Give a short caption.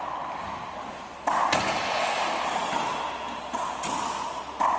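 Racquetball being struck and bouncing in an enclosed court.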